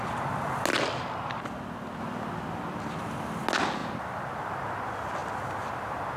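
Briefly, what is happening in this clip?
Baseball pitches smacking into a catcher's mitt.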